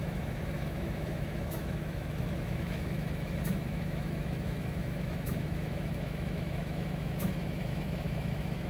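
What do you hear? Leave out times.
Sealcoat spray rig's engine-driven pump running steadily, a constant drone.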